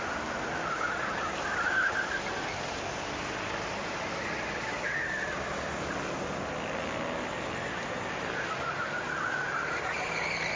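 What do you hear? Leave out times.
Engines of several Sodi RT8 rental go-karts running around the circuit, their pitch rising and falling as they accelerate out of corners and pass by, with louder swells at a few close passes.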